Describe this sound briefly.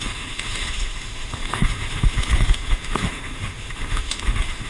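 Mountain bike descending a rough dirt trail at speed: a continuous irregular clatter and rattle of knocks as the bike jolts over bumps, over the rumble of tyres on dirt.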